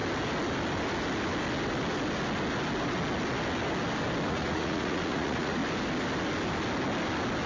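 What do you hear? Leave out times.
Steady rush of wind and road noise from a Ducati Scrambler motorcycle riding at highway speed, with no distinct engine note standing out.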